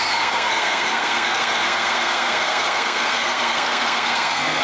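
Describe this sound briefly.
Mack roll-off truck's diesel engine running steadily while its hydraulic hoist slides a dumpster off the tilted frame.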